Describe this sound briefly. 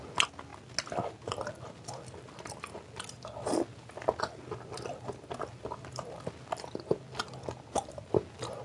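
Close-miked chewing and wet mouth sounds of a man eating rice and curry with his hand, with irregular smacks and clicks throughout.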